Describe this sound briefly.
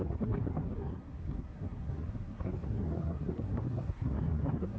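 Wind buffeting the camera's microphone.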